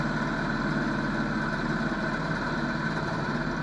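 Predator 212 single-cylinder four-stroke engine idling steadily, heard from inside the car body.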